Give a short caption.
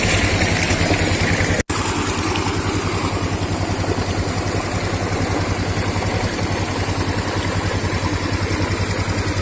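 Suzuki Skydrive 125 scooter's single-cylinder four-stroke engine idling steadily with an even low pulse.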